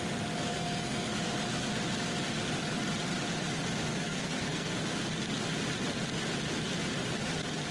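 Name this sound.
machine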